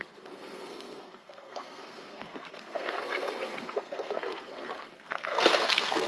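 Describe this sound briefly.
Water splashing and sloshing around a hooked pike as it is played near the surface, with a jumble of small splashes.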